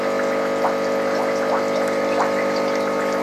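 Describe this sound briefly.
Aquarium pump humming steadily, with faint water trickling and small ticks.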